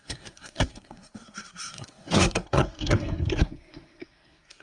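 Scraping, tapping and knocking on a cardboard shipping box, with a burst of louder knocks in the middle.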